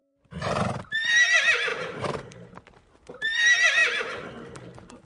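Horse neighing twice, each whinny a high, quavering call that falls in pitch over about a second and a half. Short noisy blows come just before the first whinny and near the end.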